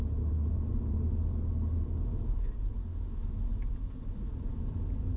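Toyota GR86's 2.4-litre flat-four boxer engine and road noise while driving, a steady low drone.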